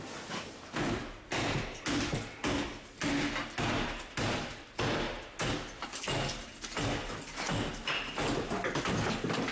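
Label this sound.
hammer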